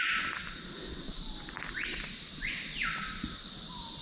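Screaming piha whistles: one loud call that sweeps high and then slides down in pitch at the start, then fainter calls of the same shape, in pairs, about one and a half seconds in and again at the end. A steady high insect hum runs underneath, with one sharp click just before the second pair of calls.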